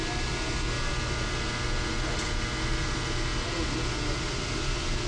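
Steady low rumble and hum of background machinery, with a few faint steady high tones over it and no distinct events.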